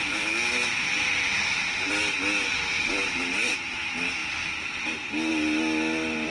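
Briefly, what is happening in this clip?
Enduro dirt bike engine heard onboard, its pitch rising and falling as the throttle is worked over the trail, over a steady hiss.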